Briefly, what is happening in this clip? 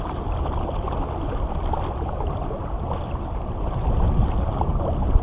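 Water rushing and gurgling along the hull of a Wilderness Systems Radar 115 kayak under way on Helix pedal drive, over a steady low rumble.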